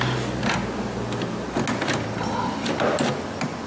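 Small plastic clicks of automotive blade fuses being worked with a fuse puller in an underhood fuse box: about half a dozen separate clicks, the sharpest about three seconds in. The fuses are being pulled one at a time to find the circuit behind a parasitic battery drain. A faint low hum runs under the first half.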